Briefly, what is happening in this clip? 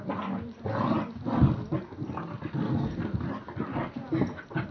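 Two dogs play-fighting over a toy, vocalising in short irregular bursts as they wrestle against each other.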